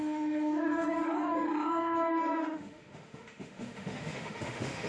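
Indian Railways suburban EMU train sounding one long horn blast of nearly three seconds that cuts off sharply. Then its coaches rush past close by, the wheel-on-rail clatter building.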